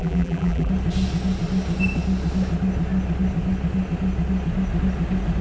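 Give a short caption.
Diesel train engine idling in a steady low drone while the train stands at a station.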